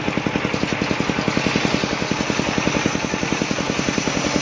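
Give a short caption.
Large engine-driven circular table saw ripping mahogany boards into planks: the engine runs steadily with a fast, even pulse while the blade cuts.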